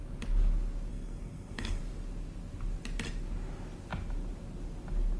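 About six sharp, separate clicks from working a computer's mouse and keyboard, two of them in quick succession a little after the three-second mark, over a faint steady low hum.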